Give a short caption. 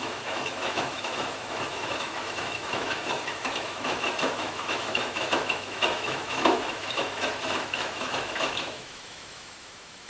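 AEG Lavamat 86760 front-loading washing machine in its wash phase.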